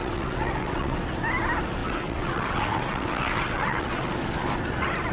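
A flock of flamingos calling, with many overlapping calls throughout.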